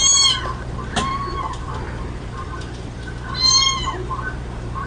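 A kitten meowing twice, about three seconds apart, each a high, arching meow, the first the louder, played back from a video. A short knock comes about a second in.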